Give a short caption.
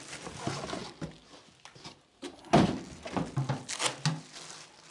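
Plastic wrapping crinkling and rustling while a tom drum is lifted out of its cardboard box and unwrapped.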